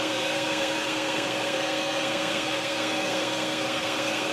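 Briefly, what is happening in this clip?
Steady whirring drone of a blacksmith forge's air blower forcing air through the burning coal fire.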